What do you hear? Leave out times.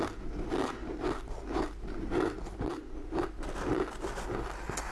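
Close-miked crunching of crushed coloured ice being bitten and chewed.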